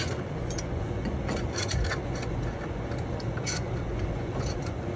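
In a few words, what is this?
pipe wrench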